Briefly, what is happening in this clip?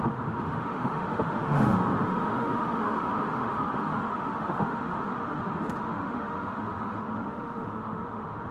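Tuned BMW E92 335i's N55 turbocharged straight-six with quad exhaust and downpipe accelerating at full throttle.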